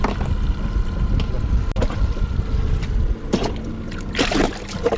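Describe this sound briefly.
Boat motor running steadily, a low rumble with a constant hum, broken by a few sharp knocks.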